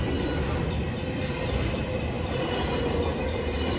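BNSF double-stack intermodal freight train passing over a grade crossing: the steady running noise of its wheels on the rails as the container and trailer cars roll by.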